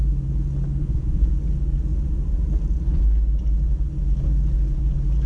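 Steady low rumble of a Toyota Tacoma pickup driving on a rocky dirt trail: engine and tyre noise heard from inside the cab.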